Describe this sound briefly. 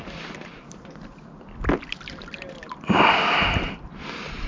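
A person breathing hard.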